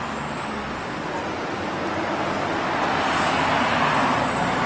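CSX diesel locomotive approaching slowly, its engine running with a steady rumble that grows gradually louder. A faint, thin high-pitched squeal rises and fades midway.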